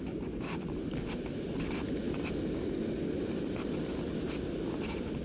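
Steady low rumble of wind buffeting the microphone over the rush of a shallow, rocky river, with a few faint scattered ticks.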